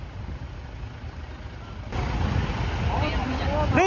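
Fire truck engines running with a steady low rumble, louder from about halfway through, with voices of people nearby faintly in the background.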